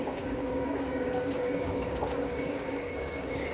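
Nottingham tram running, heard from inside just behind the driver's cab: a steady electric hum with a few constant tones over a low rumble, and a fainter high whine joining about halfway.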